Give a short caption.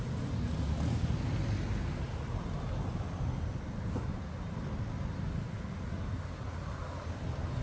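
Busy city road traffic passing close by.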